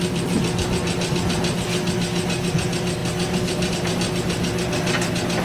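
Steady mechanical hum with a fast, even ticking, as of a motor running without letting up. A brief louder rush of noise comes at the very end.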